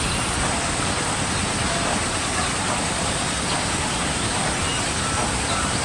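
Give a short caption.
Vertical band saw running and ripping a log slab lengthwise: a steady, even cutting noise with a thin high whine on top.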